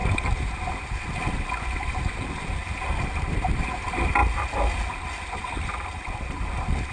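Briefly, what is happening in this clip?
Wind buffeting the microphone over the steady rush and splash of water along the hull of a Melges 24 sailing boat driving upwind.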